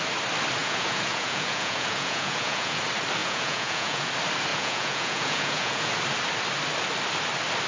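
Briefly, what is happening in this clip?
Small creek waterfall cascading over stepped rock ledges: a steady, even rush of splashing water.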